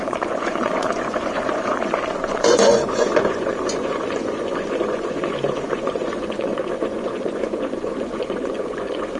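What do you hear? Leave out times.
A pot of tagliatelle boiling steadily in water.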